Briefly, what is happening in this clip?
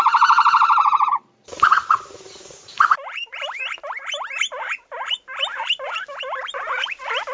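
A string of animal calls.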